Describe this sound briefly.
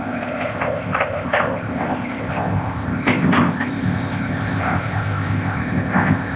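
Sany hydraulic crawler excavator's diesel engine running steadily while it digs mud from a shallow ditch, its pitch wavering as the arm and bucket work.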